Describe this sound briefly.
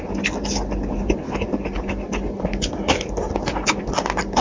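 Close-miked chewing and mouth noises of someone eating rice and fish curry by hand: many small wet clicks and smacks at an irregular pace, over a faint steady hum.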